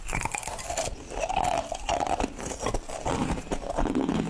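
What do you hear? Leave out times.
Ice being bitten and chewed: a continuous, rapid crunching and crackling of ice breaking between the teeth.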